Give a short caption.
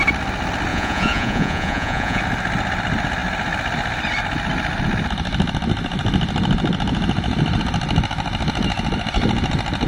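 An Escort tractor's diesel engine runs steadily as it pulls a disc harrow across ploughed soil, with an uneven low beat.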